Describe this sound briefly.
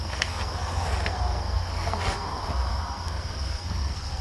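Woodland ambience: a steady high-pitched insect drone, with soft scattered footsteps and crackles on the forest floor over a low rumble.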